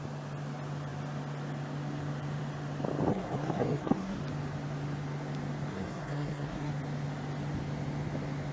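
Steady low hum with a constant tone from the Adwen 8 MW prototype wind turbine running, heard at the foot of its tower, with a brief burst of rough noise about two and a half seconds in.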